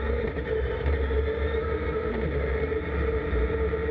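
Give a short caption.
Engine of the Dacia Duster No-Limit race car heard from inside its cockpit, running hard and rising and falling in pitch as it climbs.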